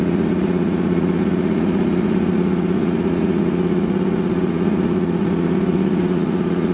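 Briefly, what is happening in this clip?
Outrigger boat's engine running steadily at an unchanging pitch while underway, over a hiss of water and spray.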